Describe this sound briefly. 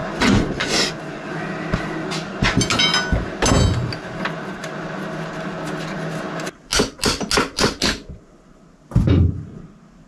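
Hand tools and metal parts knocking and clanking against an ATV engine and frame as the engine is pried and wrenched into position.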